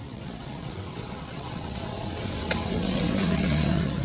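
An engine running off-picture, growing steadily louder toward the end, with one sharp click a little past halfway.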